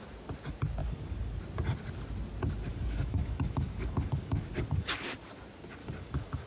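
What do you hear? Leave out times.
Kaweco Special mechanical pencil writing Japanese characters on paper, close-miked: a quick run of short lead strokes and soft taps as the point lands.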